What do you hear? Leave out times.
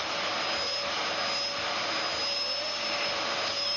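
Hoover Telios canister vacuum cleaner running steadily, its hose nozzle sucking against a sock on a foot. The motor's whine dips slightly in pitch a few times.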